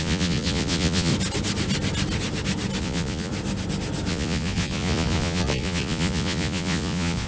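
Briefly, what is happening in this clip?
Hands rubbing over the body in a massage, a continuous run of quick, rhythmic rubbing strokes.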